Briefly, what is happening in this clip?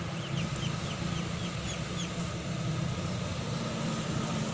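Light dump truck's engine running as it climbs a steep grade, over steady road noise.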